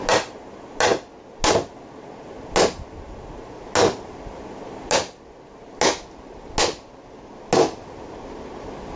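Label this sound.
hammer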